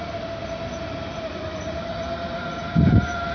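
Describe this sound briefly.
Red DB S-Bahn electric multiple unit approaching, its traction drive giving a steady electric whine that drifts slightly lower in pitch as it comes in, over a low running rumble.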